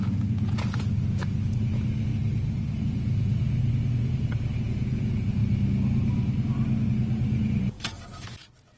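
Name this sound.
car engine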